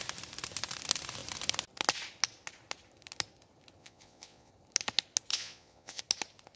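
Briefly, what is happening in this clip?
Open fire of dry leaves and stalks crackling and popping over a steady rush of flame.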